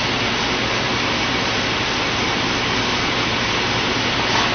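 Gas stove burner running at medium flame, a steady hiss of burning gas.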